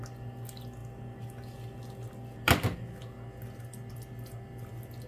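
A spoon spreading marinade over raw chicken breasts on a plate, with faint small clicks and one sharp knock a little under three seconds in, over a steady low hum.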